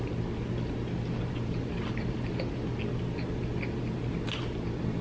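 Close-miked chewing of a bite of chili cheese dog: soft, scattered mouth clicks and smacks, with one sharper click about four and a half seconds in, over a steady low hum.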